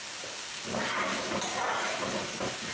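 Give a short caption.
Chicken Madras sizzling in an aluminium frying pan.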